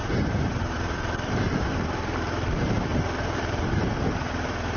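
Heavy adventure motorcycle's engine running steadily at low speed while riding a gravel trail, a continuous low rumble.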